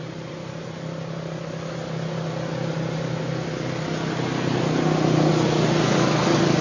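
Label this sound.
engine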